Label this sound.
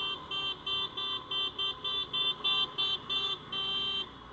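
motorcycle horn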